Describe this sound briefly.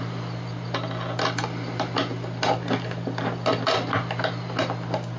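Small screwdriver driving a screw into the metal housing of an LED flood light.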